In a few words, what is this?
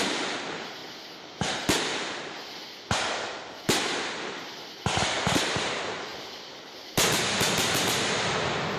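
fireworks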